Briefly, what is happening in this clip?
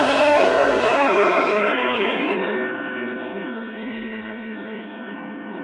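ACA Allertor 125 outdoor warning siren sounding in attack mode: a loud, many-toned wail whose pitch slowly falls, rises and falls again.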